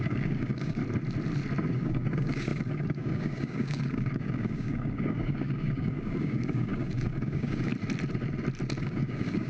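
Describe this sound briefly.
Water rushing and spraying over a wakeboard-mounted camera as the board skims along behind a towboat, with the boat's engine running steadily underneath.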